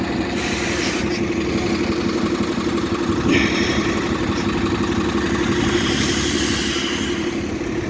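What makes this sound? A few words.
bus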